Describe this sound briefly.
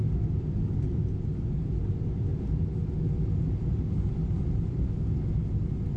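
Steady, deep rumble of engine and airflow noise inside the cabin of a Boeing 777-300ER on final approach, heard from a window seat.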